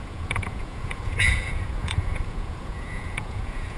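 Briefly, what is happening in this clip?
A rock climber's movement on granite: a handful of sharp clicks and knocks from climbing gear on the harness and from hands and shoes on the rock, over a low rumble of wind and handling on a body-worn camera.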